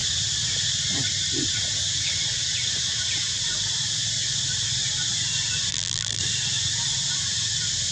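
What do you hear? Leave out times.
Steady high-pitched drone of insects in the forest canopy.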